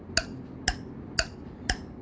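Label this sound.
ticking clock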